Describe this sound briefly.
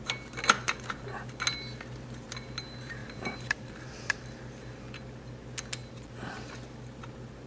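Light metal clicks and clinks, irregular and scattered, as a Honda CB750's starter reduction gear and its steel shaft are handled and pushed into the engine case.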